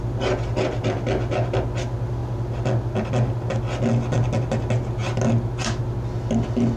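A pointed tool scratching across spray-painted poster board in a run of short, quick scraping strokes, a few a second with brief pauses, as a signature is scratched into the paint. The sharpest stroke comes about five and a half seconds in.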